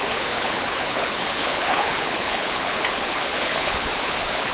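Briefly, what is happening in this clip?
Steady rush of river water flowing around a herd of wading elephants.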